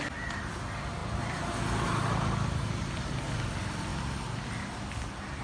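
Road traffic running steadily, with one vehicle swelling louder about one and a half seconds in as it passes and then easing off.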